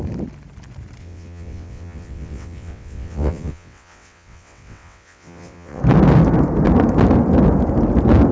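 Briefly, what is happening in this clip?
Wind and rain buffeting the microphone in a rainstorm.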